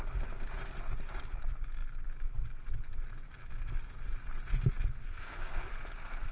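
Mountain cart rolling fast down a gravel track: a loud, continuous rumble of wheels on gravel mixed with wind buffeting, muffled by a GoPro's waterproof housing. There is a thump from a bump about four seconds in.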